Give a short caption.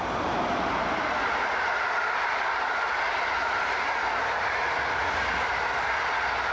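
A locomotive-hauled passenger train's coaches run past at close range, their wheels running on the track.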